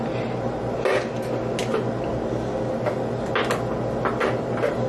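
Kitchen knife cutting through sausage and knocking on a cutting board: about ten short, irregular clicks and taps, the loudest about a second in.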